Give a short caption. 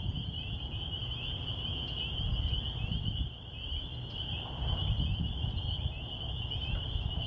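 A dense chorus of spring peepers: many overlapping short, high, rising peeps without a break, with wind gusting on the microphone underneath.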